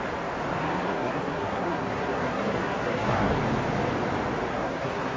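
Steady rushing noise of wind and ocean surf, swelling slightly around the middle, with no distinct events.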